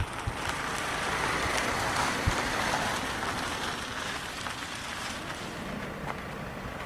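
A Mercedes Sprinter van driving past slowly, its engine and tyre noise swelling as it comes close and fading as it pulls away. There is one knock about two and a half seconds in.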